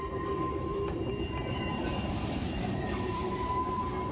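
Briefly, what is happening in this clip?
Loaded freight wagons, boxcars and grain hoppers, rolling past at close range: a steady rumble of steel wheels on the rails, with high wheel squeals coming and going.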